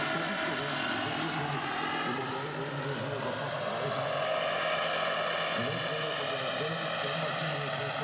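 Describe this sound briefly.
Radio-controlled scale model of a Eurocopter EC120 Colibri helicopter with a turbine flying past.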